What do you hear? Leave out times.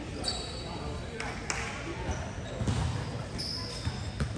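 A basketball being dribbled and bouncing on a gym floor during play, with repeated short knocks. Players' and spectators' voices carry underneath.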